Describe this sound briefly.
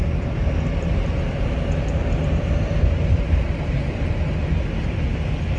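Steady low rumble of engine and tyre road noise heard from inside a moving car driving in traffic.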